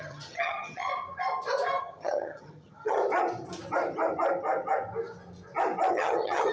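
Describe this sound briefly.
Dogs barking and yipping in an animal shelter kennel, in repeated bursts with short gaps, over a faint steady hum.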